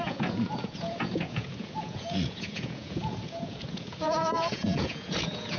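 Herd of Korean black goats calling: scattered short, faint bleats, then one loud, high bleat about four seconds in, with a few sharp knocks among them.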